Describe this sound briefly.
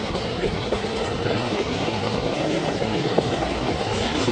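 Union Pacific double-stack intermodal freight train rolling past, its loaded container well cars running steadily on the rails with a continuous clatter of wheels.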